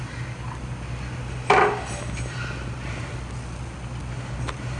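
A hot steel bearing being lifted off an induction heater and set onto a steel shaft: one sharp metal clank with a short ring about two seconds in, and a light click near the end, over a steady low hum.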